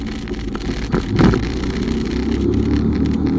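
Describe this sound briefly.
Bumoto Regnum motorcycle engine running under way, its note swelling and easing with the throttle over a steady bed of road and wind noise. A few short sharp knocks break through.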